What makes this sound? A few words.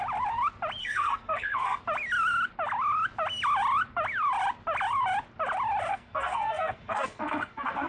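guinea pig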